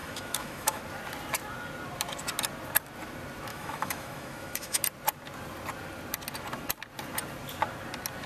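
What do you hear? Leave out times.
Irregular small metallic clicks and clinks from a quarter-inch wrench turning a T20 bit and being re-seated, loosening the screws that hold a bottle filler's nozzle.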